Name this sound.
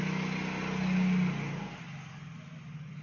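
vehicle engine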